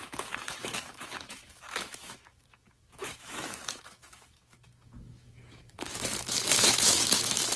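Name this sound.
storage bag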